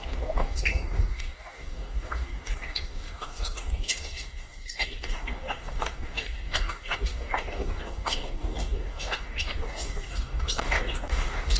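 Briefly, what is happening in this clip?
Two people biting into and chewing fried chicken lollipops, close to the microphone, with many small sharp mouth clicks all the way through. A steady low hum runs underneath.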